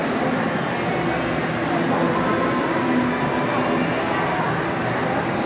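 Shopping-mall ambience: a steady wash of indistinct voices and echoing hall noise.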